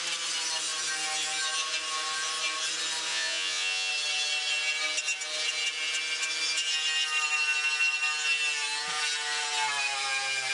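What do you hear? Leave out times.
Angle grinder with a wire wheel brush scouring painted metal on a truck grille piece, taking it down toward bare metal before primer. The motor whine sags and recovers in pitch as the brush is pressed on and eased off, over a steady scratchy rasp.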